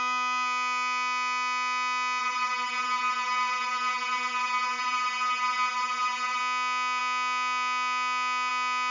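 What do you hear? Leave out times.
FOS (Faraday) 6120 electromechanical fire alarm horn sounding continuously: one loud, steady, buzzy tone held without a break. It uses the same mechanism as the Simplex 6022 horn.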